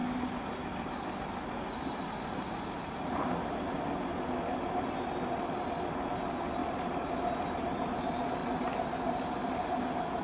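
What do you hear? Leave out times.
Mercedes-Benz Unimog road-rail shunting vehicle running slowly along the track, towing a withdrawn commuter train: a steady engine and rolling noise.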